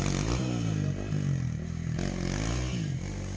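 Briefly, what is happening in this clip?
Off-road motorcycle engine revving up and dropping back again and again.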